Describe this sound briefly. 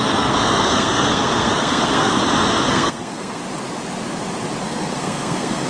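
Steady rushing of water from Gullfoss waterfall, the two-tiered falls on the Hvítá river.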